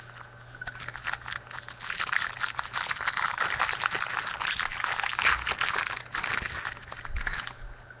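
A foil trading-card pack wrapper being torn open and crinkled by hand. A dense crackle starts about half a second in and stops shortly before the end, with one sharper, louder crackle a little past the middle.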